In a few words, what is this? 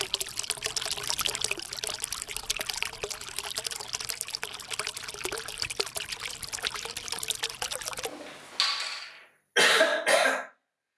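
pouring liquid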